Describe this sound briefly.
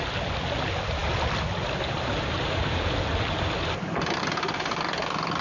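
Wind and water rushing on the deck of an offshore racing yacht under sail, with a steady low rumble.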